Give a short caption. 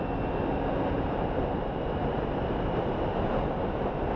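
Honda ST1300's V4 engine running at a steady cruise on the open road, its faint engine tones drifting gently up and down in pitch, under loud, constant wind and road noise.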